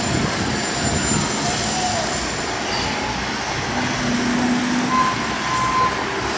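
Steady outdoor city ambience: an even, rumbling wash of noise, with a few faint short tones about halfway through.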